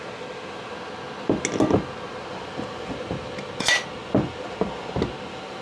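Metal parts of a Ford 3G alternator, the stator and housing half and the rotor, clinking and knocking as they are handled and fitted together. There are a few light knocks about one and a half seconds in, a sharper ringing metal clink about three and a half seconds in, then a few softer knocks, over a steady hum.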